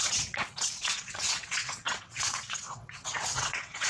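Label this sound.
leaf rustling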